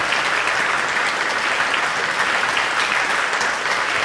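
Live audience applauding steadily, a dense patter of many hands clapping at once.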